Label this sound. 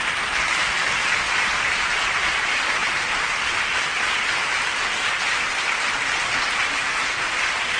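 applause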